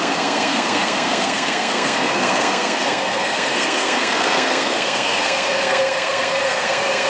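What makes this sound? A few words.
freight train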